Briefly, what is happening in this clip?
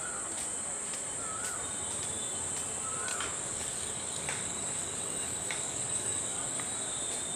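A steady high-pitched insect drone runs throughout.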